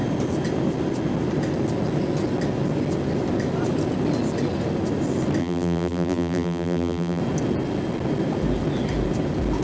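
Steady, loud cabin roar of a Boeing 787-8 airliner heard from a window seat beside its GEnx-1B turbofan: engine and airflow noise during the descent. A low, uneven rumble joins in near the end.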